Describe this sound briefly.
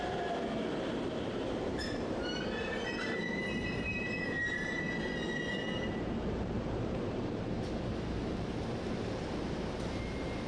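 JR Central electric commuter train pulling into the platform and slowing to a stop, with a steady rumble.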